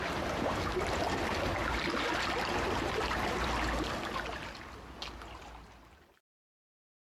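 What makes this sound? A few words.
water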